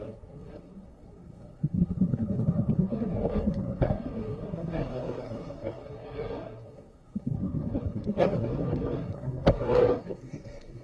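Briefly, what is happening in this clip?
Scuba regulator breathing heard through an underwater camera.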